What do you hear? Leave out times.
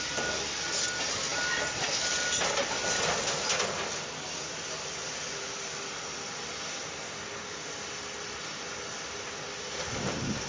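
Samsung tracked excavator running steadily while demolishing a building, with bouts of crunching and crashing sheet metal and debris. A reversing alarm beeps in three short runs.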